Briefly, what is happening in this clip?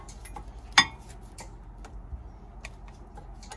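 New front brake pad being worked into a TRW brake caliper carrier: a string of light, sharp metal clicks and taps.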